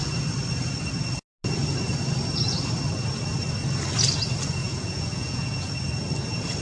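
A steady low rumble with two thin, steady high-pitched tones above it, and brief high squeaks about two and a half and four seconds in. The sound cuts out completely for a moment about one and a half seconds in.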